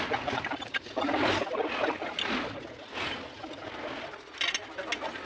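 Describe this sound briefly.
Metal clinks and knocks as a brake disc is handled and seated against a lathe's four-jaw chuck.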